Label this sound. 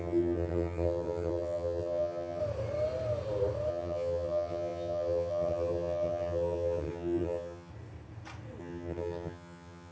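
humming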